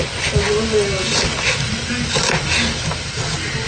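Kitchen knife chopping onion on a plastic cutting board: a few separate knocks of the blade against the board, the loudest about one and a half and two and a half seconds in. Faint voices are in the background.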